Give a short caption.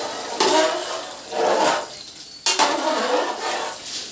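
Metal ladle stirring rice in water in an aluminium pot, knocking and scraping against the pot.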